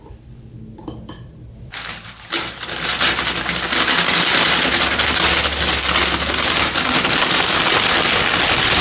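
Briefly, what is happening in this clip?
Wire balloon whisk beating a thick chocolate batter in a glass bowl: rapid scraping and clicking of the wires against the glass, with the bowl ringing faintly under it. After a short pause, a louder, denser stretch of steady scratchy noise follows as the dry flour and cocoa mixture goes into the bowl.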